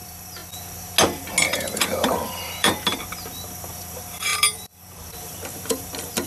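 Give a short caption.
Socket ratchet clicking in short runs, with metal knocks, as a pipe-extended ratchet is worked on a stuck lawn mower blade bolt.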